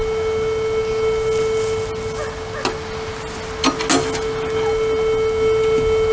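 Viking VK40 metal detector in non-motion mode giving a steady, unbroken tone: the continuous signal it gives for a large metal object, here a box held behind a stone wall. A few light knocks come about two and a half and three and a half seconds in.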